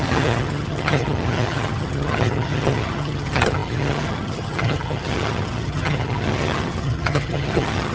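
Dragon boat paddles catching and pulling through the water in unison, a splash-and-surge about once a second at racing pace, over steady water rush and wind on the microphone.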